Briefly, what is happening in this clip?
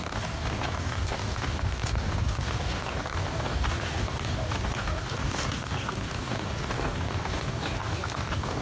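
Light rain pattering on shallow floodwater: a steady hiss full of small drop ticks, with wind rumbling on the microphone.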